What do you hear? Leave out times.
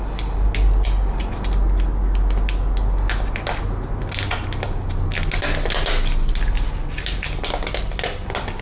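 Clear plastic protective film being peeled off the back of a new smartphone, crackling and crinkling, over a low rumble.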